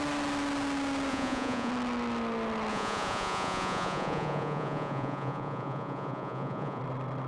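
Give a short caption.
Sport motorcycle engine running hard at high revs, heard from on the bike under a heavy rush of wind.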